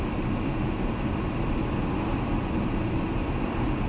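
Steady low rumble of a car driving at highway speed, with engine and tyre noise heard from inside the cabin.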